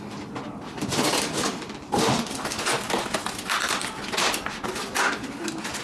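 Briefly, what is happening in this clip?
Foam wrap, plastic and cardboard packing crinkling and tearing as it is pulled off a new electric bike, with short snips of a cutter through the ties holding it, in irregular bursts.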